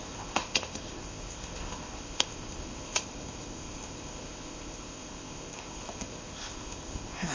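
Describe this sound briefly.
Small plastic clicks and taps as an under-cabinet puck light and its round plastic cover are handled and fitted back in place.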